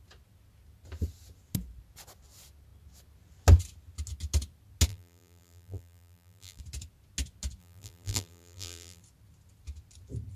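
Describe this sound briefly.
Typing on an ultra-thin wireless Bluetooth keyboard: irregular, light plastic key clicks in quick runs and pauses, with short stretches of scuffing noise from hands moving over the keys and pad.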